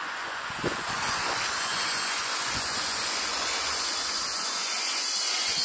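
High-pitched whine of a Blade mCPX RC micro helicopter's electric motors and rotor, rising sharply about half a second in as it spins up and lifts off the streetlight, then holding steady in flight.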